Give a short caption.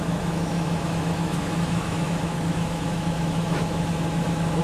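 Steady low hum with a fainter higher tone over constant background noise, unchanging throughout.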